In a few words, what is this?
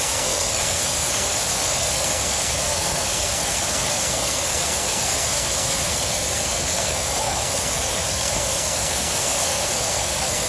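waterfall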